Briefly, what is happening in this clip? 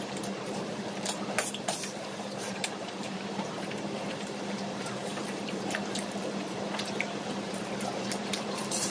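Two people eating noodles at close range: wet slurps of noodles and chewing, with steel forks clinking and scraping on steel plates in short, irregular bursts.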